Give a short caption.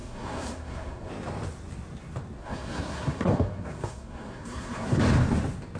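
A Kuppet plastic portable twin-tub washing machine being handled while it is set up: scattered knocks, clunks and rattles as the machine, its lid and its hose are moved.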